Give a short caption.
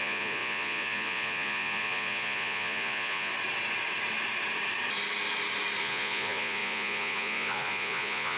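Countertop blender running steadily, its jar full of a creamy lulo and milk mixture.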